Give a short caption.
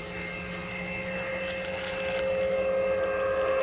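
G gauge model steam locomotive's whistle.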